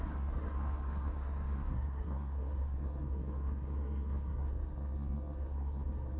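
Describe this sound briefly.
Car driving on an open road heard from inside the cabin: a steady deep rumble of engine and tyres.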